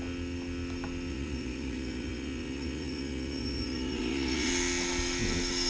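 Small electric motor and its pulse circuit running with a steady hum, several held tones over a low rumble; a hiss swells up near the end.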